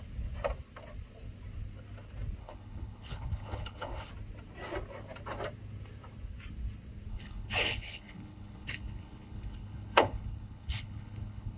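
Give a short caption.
Hands pressing and smoothing painter's tape onto a truck grille.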